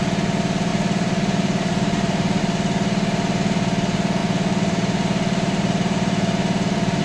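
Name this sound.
CNC machine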